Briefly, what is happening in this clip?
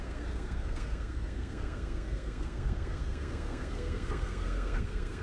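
Steady low engine rumble, with brief voices in the background.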